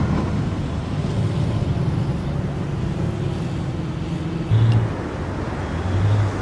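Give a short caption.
Diesel engine of a tracked amphibious assault vehicle (AAV7) running under load, with a low drone that swells and fades, mixed with a rushing wash of water and surf.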